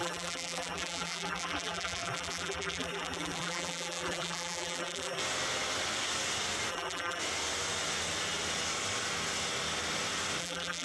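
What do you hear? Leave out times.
A pack of two-stroke racing snowmobile engines running at idle in a steady drone.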